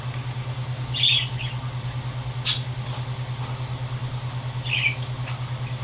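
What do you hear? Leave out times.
Scattered sharp clicks and short squeaks of computer parts and tools being handled, a dozen or so irregular ticks, over a steady low hum.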